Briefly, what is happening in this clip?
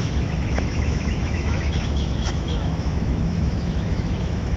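Outdoor ambience.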